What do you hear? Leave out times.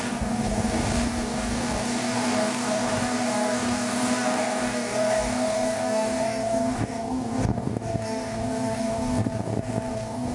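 DJI F450 quadcopter's four brushless motors and propellers, heard from on board, give a steady whine that shifts slightly in pitch.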